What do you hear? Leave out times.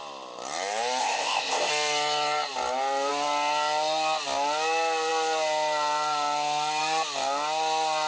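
Two-stroke chainsaw ripping lengthwise through a log.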